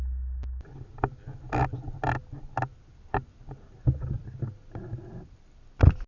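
Handling noise from an air rifle with a scope-mounted camera: a low hum fades and cuts off about half a second in, then irregular knocks, clicks and rumble as the gun is moved, with one louder thump near the end.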